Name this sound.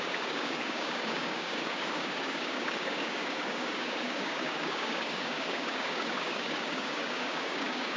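creek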